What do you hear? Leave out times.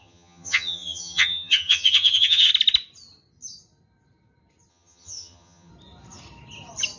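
Caged kecial kombo singing in bursts of sharp chirps and fast rattling trills.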